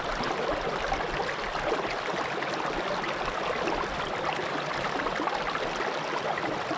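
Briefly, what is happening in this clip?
Small, rocky mountain stream running and babbling over stones, a steady rush of water.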